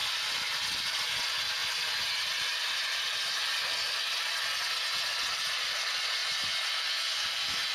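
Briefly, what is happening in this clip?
Narrow-gauge steam tank locomotive hissing steadily as steam blows off, with irregular low rumbles underneath.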